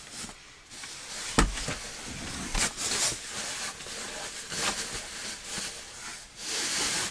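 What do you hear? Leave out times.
A sleeping bag and blanket being pulled out and spread by hand in a small cabin: fabric rustling and swishing in uneven spells, with scattered knocks and thumps.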